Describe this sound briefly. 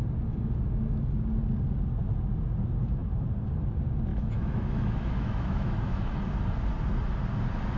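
BMW M4 Competition's twin-turbo straight-six heard from inside the cabin while driving at motorway speed, a steady low drone.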